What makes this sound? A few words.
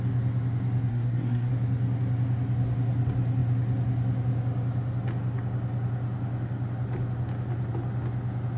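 motor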